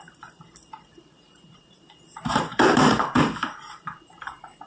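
A short burst of knocks and clatter of cookware, about two and a half seconds in, as cut pork belly for torresmo is tipped into the cooking pot. The loudest knock comes a little after three seconds in.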